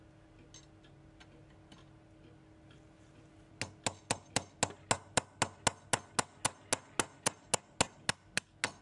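Brass pinion being tapped back onto the centre arbor of a 1953 Smiths clock movement. About two dozen quick, sharp metallic taps at roughly four a second start about three and a half seconds in, each with a bright ring.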